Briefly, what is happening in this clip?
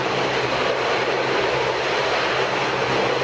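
Boeing 777 jet engines at take-off power as the airliner rolls down the runway: a steady, loud roar.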